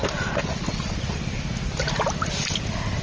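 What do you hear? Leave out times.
Bare feet stepping and sloshing in a shallow muddy puddle: small, scattered splashes and squelches.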